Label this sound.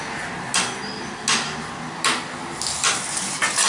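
hammering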